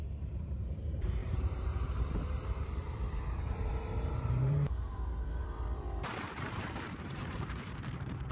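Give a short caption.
Car engines running with people's voices around them.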